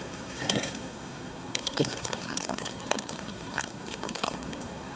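Metal ladle clinking and scraping against a cast-iron pot and a glazed clay bowl as soup is ladled out and poured. It comes as an irregular run of sharp clinks and knocks, most of them in the middle few seconds.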